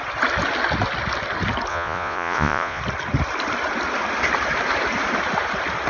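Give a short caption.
Lake water washing and gurgling around a canoe and over shallow rock ledges, a steady rushing wash.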